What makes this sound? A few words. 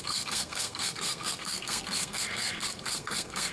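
spray bottle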